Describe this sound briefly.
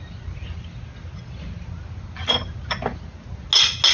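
Two single taps.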